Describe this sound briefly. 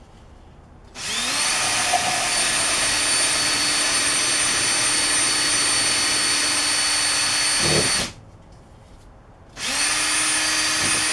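Electric drill boring deeper into the mace's ball.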